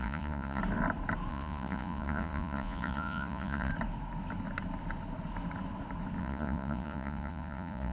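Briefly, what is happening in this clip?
Steady rush of air over a hang glider in strong, gusty flight, with frequent short knocks and flutter from the sail and frame.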